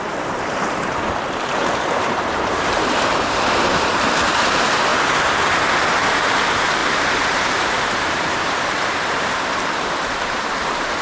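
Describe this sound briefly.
Sea surf breaking and washing over a rocky ledge.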